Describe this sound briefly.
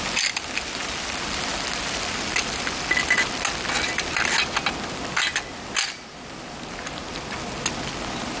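Scattered sharp metallic clicks and knocks from a 12-gauge shotgun being handled and worked, with a few louder single clicks among fainter ticks. There is no shot: the primer-only .223 cartridge in the barrel insert does not fire.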